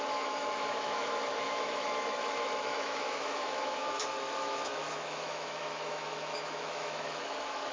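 Tractor engine running steadily, a constant mechanical drone heard from inside the closed cab.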